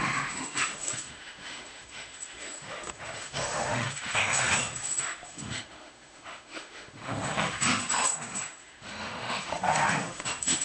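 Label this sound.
dog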